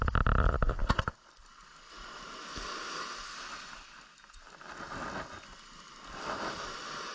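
A spinning reel's drag ratchets loudly for about a second as a hooked fish pulls line off. Then small waves wash on the shore, swelling and falling back three times.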